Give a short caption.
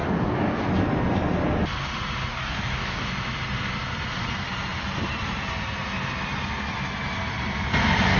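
BMW 7 Series running on a rolling-road test stand during an end-of-line roller test, its wheels spinning on the rollers: a steady rush of tyre and roller noise with a faint whine that slowly falls in pitch.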